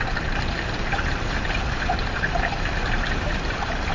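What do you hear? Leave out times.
Small backyard waterfall: water trickling steadily off a metal spillway, faint.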